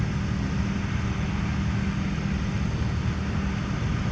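A steady low mechanical hum with an even drone that does not change.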